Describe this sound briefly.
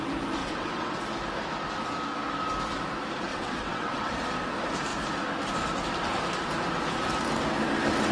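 Model train, led by a model of a DR class 132 'Ludmila' diesel locomotive, running on the track.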